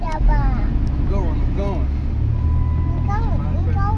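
A young child's high voice in short calls and sung phrases inside a minivan's cabin, over the vehicle's steady low rumble.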